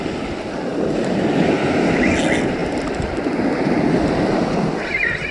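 Surf washing up the beach in a steady rush that swells and eases, with wind buffeting the microphone.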